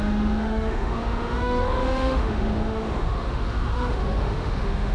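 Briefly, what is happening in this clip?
Ferrari 458 Spider's naturally aspirated V8 accelerating hard several times, its note rising and stepping down with each quick upshift, in about four bursts. A steady low wind rumble from open-top driving runs underneath.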